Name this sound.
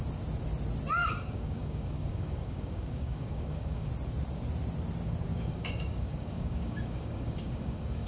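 insects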